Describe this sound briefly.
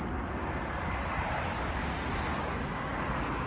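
Jet airliners on final approach, a steady jet engine rumble.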